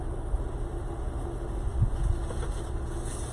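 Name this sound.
room noise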